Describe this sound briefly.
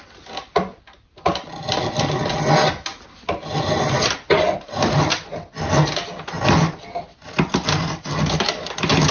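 A rasp worked by hand on an ash axe handle: repeated rough scraping strokes with short pauses, shaping the handle's top end to fit the axe eye.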